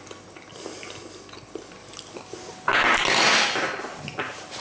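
Small clinks and scrapes of a metal spoon against cookware as a taste of mash is taken. About three seconds in comes a sudden loud hissing rush that fades over about a second.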